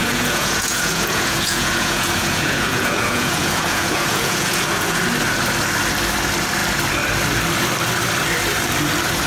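Hot oil sizzling steadily as diamond-shaped rava snacks deep-fry in an iron kadai, with a couple of light clicks from the metal slotted spoon about a second in. The sizzle shows the snacks are still cooking: frying goes on until this noise dies down.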